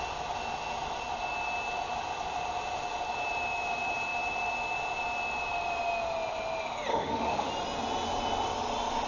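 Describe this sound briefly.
Hand-held electric drill boring into steel.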